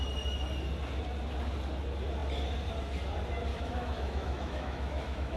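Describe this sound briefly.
Steady low hum of the waiting Pakistan Railways passenger train's diesel running at idle.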